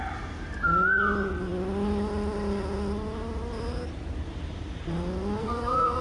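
Domestic cat growling while it eats a piece of chicken: long, wavering, droning growls, one held for about three seconds and another starting near the end. It is a possessive warning over its food.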